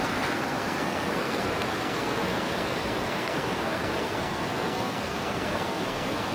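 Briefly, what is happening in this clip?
Steady, unbroken rushing of water, an even noise that holds one level throughout.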